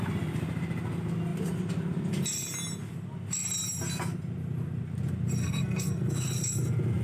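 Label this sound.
motorcycle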